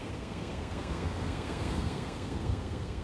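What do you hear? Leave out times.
Mediterranean sea waves breaking and washing against a rocky shore, a steady surging wash, with wind buffeting the microphone as a low rumble.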